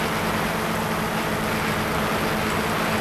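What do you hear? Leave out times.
Multirotor drone's motors and propellers, a steady hum with an even rushing noise, heard close up from the camera it carries.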